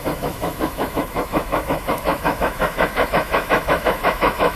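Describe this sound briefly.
GWR pannier tank steam locomotive working a train, its exhaust giving rapid, even chuffs that grow steadily louder as it approaches.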